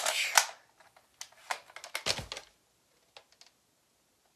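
Scattered light clicks and knocks of toys being handled, with one heavier thump about two seconds in.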